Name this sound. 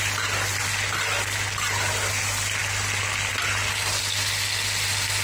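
frying food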